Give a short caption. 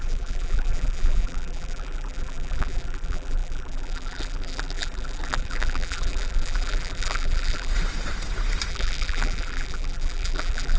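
Surf water sloshing and splashing around a wading angler as a hooked striped bass thrashes at the surface, over a steady low rumble.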